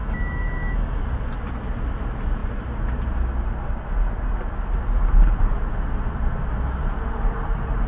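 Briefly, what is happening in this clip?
Car engine and road noise heard from inside the cabin: a steady low rumble that grows slightly louder as the car picks up speed.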